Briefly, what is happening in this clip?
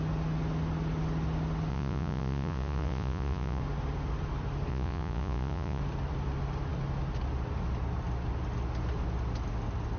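1973 Dodge Dart Swinger's 318 V8 with dual exhaust running under way at road speed, heard from inside the car.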